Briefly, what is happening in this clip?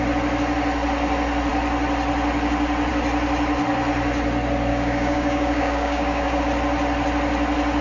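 Simulated CNC lathe machining sound, a steady loud machine drone with a few steady tones over a deep rumble, played while the internal grooving cycle runs.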